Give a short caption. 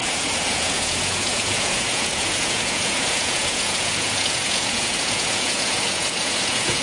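Heavy rain falling steadily on a street, an even rushing hiss, with a few brief louder taps of drops.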